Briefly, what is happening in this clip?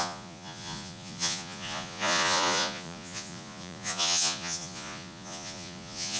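Scattered clicks, knocks and light clinks of small refrigerator electrical parts and wires being handled on a workbench.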